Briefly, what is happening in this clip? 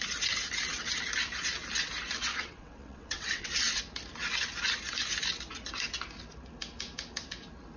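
A wire whisk beating a thick mayonnaise-based remoulade sauce in a plastic bowl, making a fast scratchy rubbing with small clicks against the bowl.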